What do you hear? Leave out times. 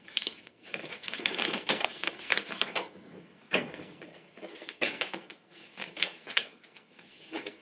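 Close handling noise.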